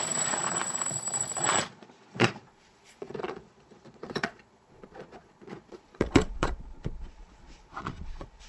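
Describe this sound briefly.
Cordless drill with a step drill bit boring through the sheet-metal wall of a battery box.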